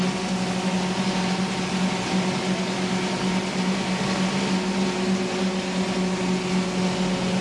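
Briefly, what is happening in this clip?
Chilli powder grinding plant running: the pulverizer mill and its blower give a loud, steady drone with a strong low hum.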